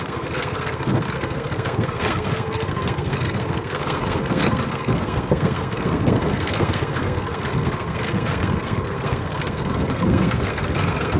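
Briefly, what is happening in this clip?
A small vehicle engine running steadily while travelling over a rough track, with a few short thumps from bumps.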